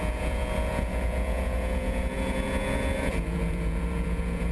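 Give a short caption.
Porsche 911 GT3 Cup car's flat-six engine heard from inside the cockpit at racing speed.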